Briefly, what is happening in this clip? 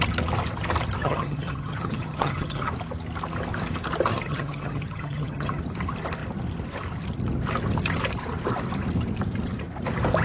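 Water lapping and trickling against the hull and outrigger float of a sailing kayak trimaran, with many small splashes.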